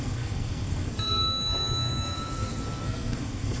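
Elevator arrival chime: a single bell-like tone that starts about a second in and holds for about two seconds before stopping. It sounds over a steady low hum.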